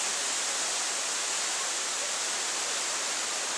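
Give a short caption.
Waterfall of many thin streams pouring down a mossy cliff into a rocky river: a loud, steady rush of falling water with no change.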